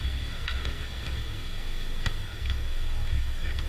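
Wind rumbling on the microphone, with scattered light clicks and one sharp slap of a volleyball being struck about two seconds in.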